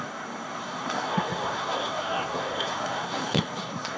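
A football kicked off a hold for a field goal: one sharp, loud thud of foot on ball about three and a half seconds in. Faint distant voices run underneath, with a couple of light knocks at the start.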